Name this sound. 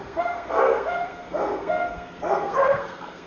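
dog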